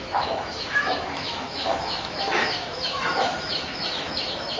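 Birds chirping steadily in a quick series of short, high, falling notes. A few light clinks and scrapes come from a spoon cutting fried banana on a plate.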